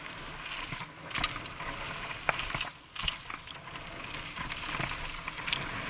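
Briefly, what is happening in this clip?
Mountain bike riding a dirt trail: a steady rush of tyre and wind noise that swells and fades, broken by frequent sharp clicks and rattles from the bike over bumps.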